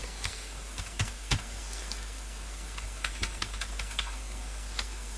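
Computer keyboard being typed on: short, irregular runs of key clicks over a faint steady low hum.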